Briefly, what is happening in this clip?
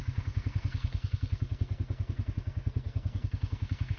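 2024 Polaris Sportsman 570 ATV's single-cylinder engine idling with a fast, even putter of firing strokes.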